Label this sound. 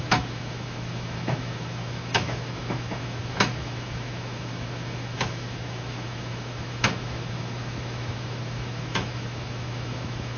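clock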